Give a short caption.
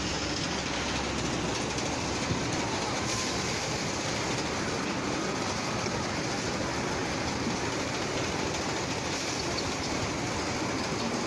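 Steady clattering rumble of grain-handling machinery running: a weighing-and-packing machine and belt conveyors bagging grain.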